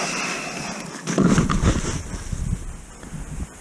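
A breathy exhale close to the microphone, then a quick cluster of knocks and rustles about one and a half seconds in from gloved hands handling the ice-fishing rod and reel over the hole.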